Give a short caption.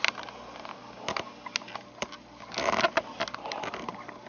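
Handling noise: scattered light clicks and knocks.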